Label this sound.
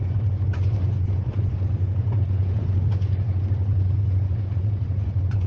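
diesel locomotive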